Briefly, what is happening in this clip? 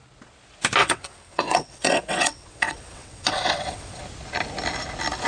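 Small sledge hammer tapping a chainsaw chain-brake part set on a steel block.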